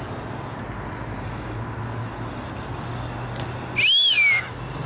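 A single loud whistled note about four seconds in, rising and then falling in pitch over about half a second, over a steady low hum and outdoor background noise.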